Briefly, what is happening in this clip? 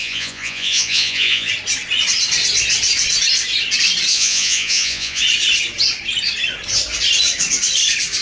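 A group of budgerigars chattering and warbling without pause: a dense stream of overlapping high chirps, the breeding-season chatter of paired budgies.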